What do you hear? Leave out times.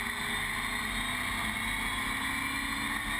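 A stock car's engine running hard during a race, heard from inside the cockpit. Its pitch falls and rises again in slow swells a few times.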